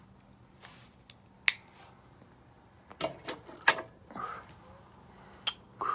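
Lip smacks and mouth pops from puffing on a cigar: scattered sharp clicks, several bunched together about three to four seconds in, with two short breathy puffs.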